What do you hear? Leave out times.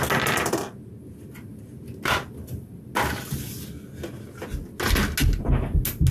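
Stiff plastic blister packaging being cut with scissors and pulled apart by hand: an irregular run of sharp clicks and crackles.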